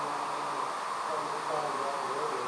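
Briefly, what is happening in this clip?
A steady buzzing hum with faint background voices.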